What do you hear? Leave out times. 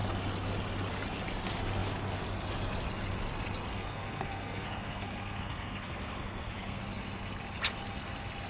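Steady hum of a small motor on a bass boat with a constant rushing, trickling water sound.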